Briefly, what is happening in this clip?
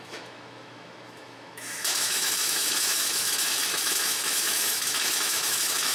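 MIG welder arc crackling and sizzling steadily as a bead is laid on a steel exhaust pipe joint.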